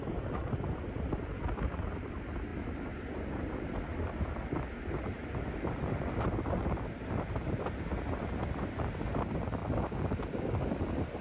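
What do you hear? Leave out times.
Wind buffeting the microphone on the open deck of a moving ferry: a loud, gusting rush, heavy in the low end and crackling with rapid pops from the wind hitting the microphone.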